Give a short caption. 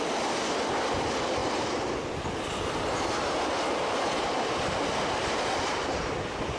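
Empty double-deck car-carrier freight wagons rolling past at speed: a steady loud rumble and rattle of wheels and empty steel frames.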